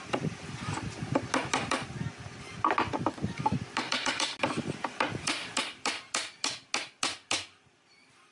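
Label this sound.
hammer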